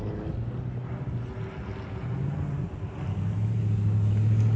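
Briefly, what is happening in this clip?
Classic car engines running and driving past, their pitch rising and falling as they accelerate and pass.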